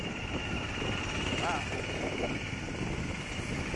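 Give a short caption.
Busy street traffic: a steady rumble of motorcycles and other vehicles, with short horn toots and voices in the background.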